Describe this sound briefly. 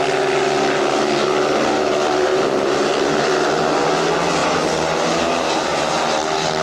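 Two 500cc single-cylinder speedway motorcycles racing, their engines running hard with a pitch that rises and falls as the riders throttle on and off through the bends.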